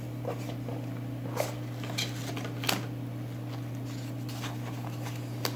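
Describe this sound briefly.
Handling sounds of unboxing a watch: a cardboard watch box opened and white tissue wrapping rustled off a stainless-steel bracelet watch, heard as scattered light clicks and rustles over a steady low hum.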